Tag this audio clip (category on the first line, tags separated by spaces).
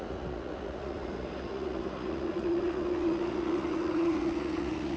Sound effects > Vehicles
tram vehicle transport